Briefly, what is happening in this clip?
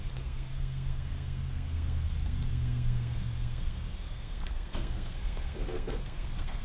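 Scattered clicks at a computer: a few isolated clicks.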